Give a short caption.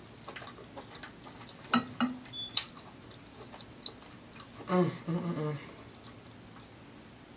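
Close-up eating sounds: fingers pulling apart boiled crab shell, with scattered sharp cracks and snaps, and wet chewing between them.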